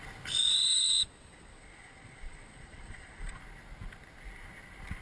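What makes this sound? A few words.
dog whistle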